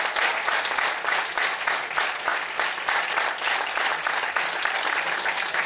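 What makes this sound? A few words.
applause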